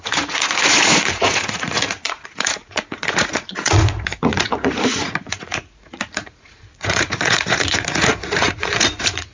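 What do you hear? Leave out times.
Candy-coated chocolate pieces clicking and rattling against a glass bowl and against each other: scattered clicks as they are handled.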